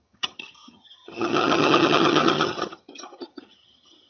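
Vintage electric sewing machine stitching a short run of rapid, even needle strokes lasting about a second and a half, starting and stopping, with a click shortly before it and a few softer clicks after.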